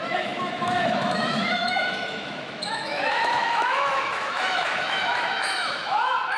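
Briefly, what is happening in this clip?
A girls' basketball game on a hardwood court: the ball bouncing and players' voices calling out, echoing in a large gymnasium.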